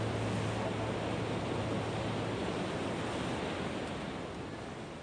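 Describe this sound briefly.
A small motorboat's engine hum under a wash of water and wind noise, all fading away gradually.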